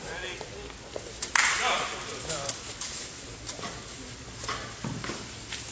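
A few sharp slaps from the sambo wrestlers' bare feet and hands on the mat as they circle and grip-fight, the loudest about one and a half seconds in and another near the end, among shouting voices in a gym hall.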